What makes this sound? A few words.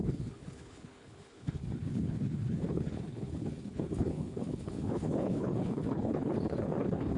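wind noise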